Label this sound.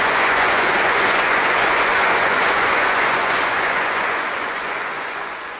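applause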